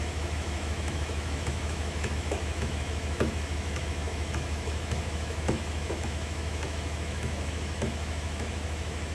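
Hand hammer knocking on a large timber log, a dozen or so sharp blows at uneven intervals, over a steady low machine drone with a hiss.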